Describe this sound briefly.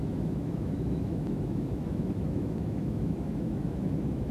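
Steady cabin noise of a jet airliner in flight, heard from a window seat inside the cabin: an even, unbroken low rumble of engines and airflow.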